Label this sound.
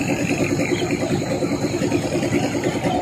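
floodwater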